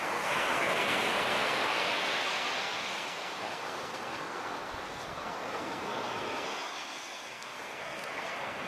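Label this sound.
ocean waves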